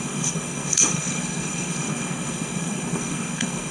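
Gloved hands handling a pen's packaging tube while opening it with a thin blade: one sharp click about a second in and a fainter click near the end, over a low steady hum.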